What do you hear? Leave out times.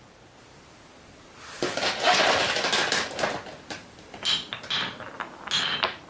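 Wooden balls rolling down a wooden marble-run track and clacking into one another as they queue in the chute.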